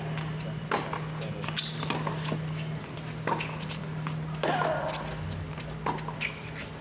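A tennis rally: a serve, then tennis balls struck by rackets and bouncing on a hard court, sharp pops about once a second, over a steady low hum. A voice calls out briefly about four and a half seconds in.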